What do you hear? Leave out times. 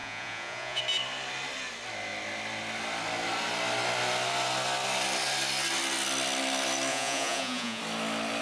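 1994 Yamaha SR125's single-cylinder four-stroke engine accelerating past.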